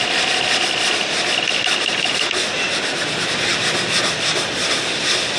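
A cotton shirt rubbed over the racing mower's body, wiping a spot clean: a steady scratchy rubbing made of quick strokes.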